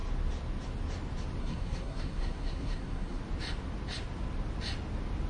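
Dual-tip brush marker colouring a small wooden cut-out: quick, faint scratchy strokes of the felt tip on the wood, a few stronger ones in the second half.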